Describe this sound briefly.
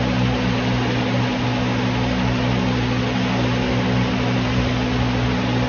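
Steady low hum under an even hiss, unchanging throughout, with no other events.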